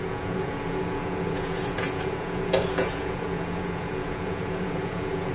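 Steel spoon stirring milk tea in a stainless steel saucepan, scraping and clinking against the pan a few times about one and a half and two and a half seconds in, over a steady hum.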